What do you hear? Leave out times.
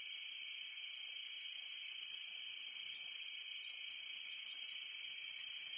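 Chorus of crickets chirping: a steady, high-pitched trill, with several insects calling at once at different pitches.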